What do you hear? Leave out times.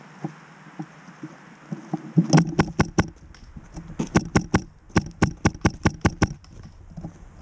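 Footsteps and rustling through grass and dry leaf litter as a player moves, with irregular small knocks and clicks.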